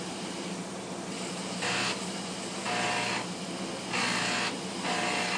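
Commodore 1541 floppy disk drive head stepping from one end of the disk to the other, between tracks 35 and 1, for the performance test's track writes and reads. It is heard as four short, faint bursts of seeking noise about a second apart, starting about one and a half seconds in.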